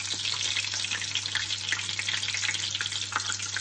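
Tempura-battered prawn shallow-frying in hot oil in a frying pan: a steady, crackling sizzle of many small pops.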